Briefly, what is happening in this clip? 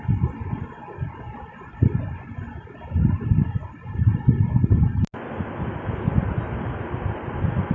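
Steady room noise, a hiss with a faint hum like a running fan, with irregular low bumps throughout.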